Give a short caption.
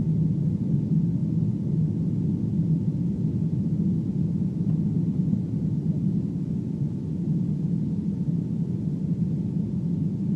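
Steady cabin noise inside a Boeing 737 airliner on final approach with flaps extended: low rumble of the jet engines and rushing air, with a faint steady high tone.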